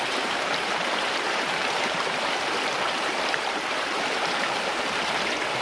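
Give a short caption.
River water rushing over rocks, a steady rushing noise.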